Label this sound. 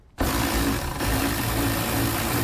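cordless ratchet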